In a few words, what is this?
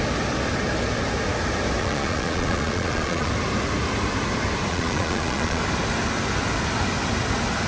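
waterfall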